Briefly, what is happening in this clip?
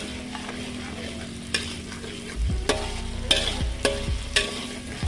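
Metal spatula stirring chicken pieces frying in oil in a steel wok: a steady sizzle, broken by about ten sharp, ringing clanks where the spatula strikes the wok.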